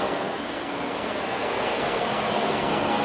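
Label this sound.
rivet gun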